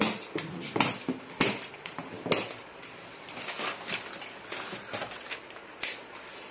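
Plastic packing straps on a cardboard box being cut with scissors, giving a few sharp snaps about a second apart. This is followed by cardboard rustling and scraping as the box lid is lifted off.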